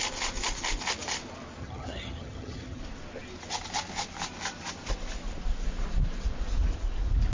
Jerusalem, Israel - Money box of beggar
Female beggar shakes her coins' box at Mahane Yehuda central market next to Jaffa street where the light train appears every few minutes.